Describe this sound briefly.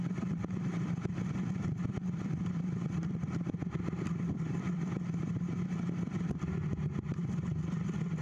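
Steady rushing noise picked up by a camera on a moving bicycle, from wind over the microphone and the bike rolling over pavement. It holds at an even level throughout.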